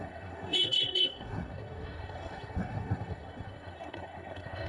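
A horn gives three quick toots about a second in, over the steady running of a Honda CB Hornet 160R's single-cylinder engine.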